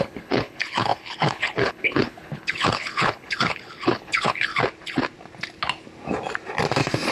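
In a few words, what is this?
ice eating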